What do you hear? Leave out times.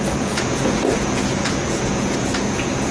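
Whitetail fawns suckling from a bottle rack: scattered small, irregular sucking and smacking clicks.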